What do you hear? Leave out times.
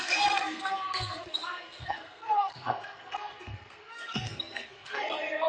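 A basketball bouncing on a hardwood gym floor, dribbled in irregular thuds, under voices shouting across a large hall.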